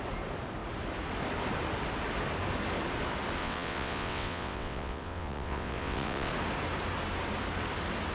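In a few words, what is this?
sea waves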